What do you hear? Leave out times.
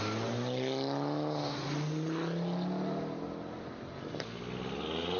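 BMW M5's twin-turbo V8 accelerating hard from a pull-away.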